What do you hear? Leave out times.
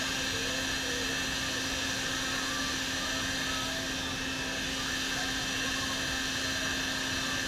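Electric air blower feeding a backyard forge through a flexible hose, running steadily: an even whir with a constant low hum.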